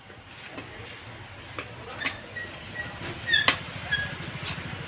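Light metallic clicks and clinks from hands and a small tool working at the top of a stainless-steel submersible pump casing, a few with a brief ringing after them; the loudest clink comes about three and a half seconds in. Under them is a low engine rumble of passing traffic that grows from about halfway.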